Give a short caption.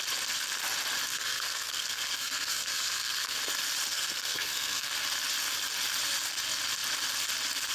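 A whole chicken with shallots, garlic and red chillies frying in oil in a pan.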